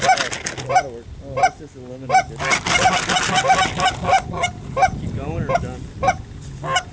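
Geese honking, about one honk every two-thirds of a second, with two stretches of fast, dense clucking chatter: one at the start and one about two and a half seconds in.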